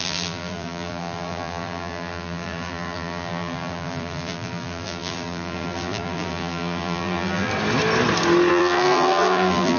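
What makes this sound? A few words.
car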